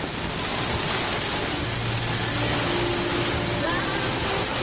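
Torrential rain hitting a car's roof and windscreen, heard from inside the moving car as a loud, steady, dense hiss.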